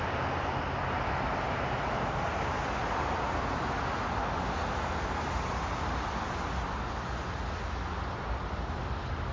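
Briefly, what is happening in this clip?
Union Pacific diesel-electric locomotives leading a freight train, approaching from a distance.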